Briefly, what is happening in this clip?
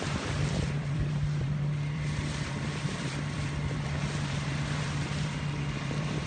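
A small motorboat's engine running at a steady speed, with water splashing and rushing along the hull and wind buffeting the microphone.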